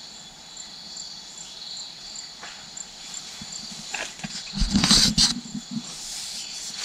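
Footsteps crunching and rustling through dry bamboo leaves and stalks, starting about three and a half seconds in and loudest a second later, over a steady high chirring of insects.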